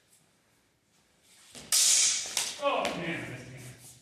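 Longsword sparring exchange: a sudden loud hit about two seconds in, then a couple of sharp clicks, then a person's voice calling out and falling in pitch.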